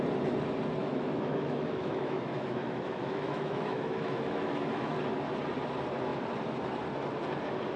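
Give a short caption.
NASCAR Cup Series cars' V8 engines running on track as a dense, steady blend.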